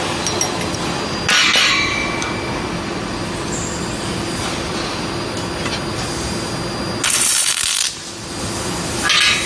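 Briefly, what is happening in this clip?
Drawn-arc stud welding of steel shear studs through ceramic ferrules.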